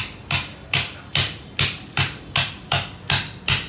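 A cleaver wedged in a giant flathead catfish is hammered down through the fish's backbone by blows from a second cleaver on its spine: about ten steady, evenly spaced strikes, two to three a second, stopping near the end.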